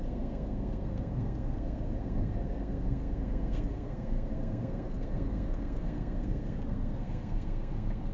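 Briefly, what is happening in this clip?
Car driving, heard from inside the cabin: a steady engine and road rumble, with scattered light clicks and rattles.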